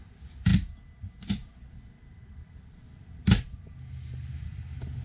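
Overhead cabinet doors being handled and shut: a few light knocks in the first second and a half, then one sharp knock about three and a half seconds in as a door closes.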